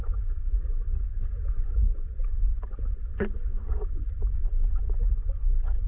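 Muffled underwater sound from a submerged GoPro: a steady low rumble of water moving past the camera, with scattered small clicks and a sharper knock about three and a half seconds in.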